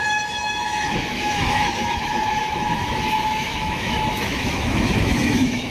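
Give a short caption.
A Rajdhani Express of LHB coaches passing through a station at speed.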